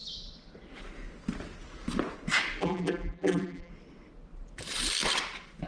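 Handling sounds while measuring with a steel tape measure: several short scrapes and taps, then a louder half-second rush about five seconds in as the tape blade retracts into its case.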